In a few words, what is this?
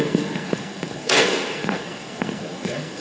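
badminton racket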